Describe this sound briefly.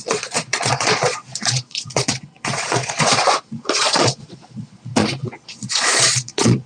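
A sealed 2012-13 Panini Prime hockey hobby box being unwrapped and opened by hand: a run of irregular crinkling, tearing and scraping of wrapping and cardboard.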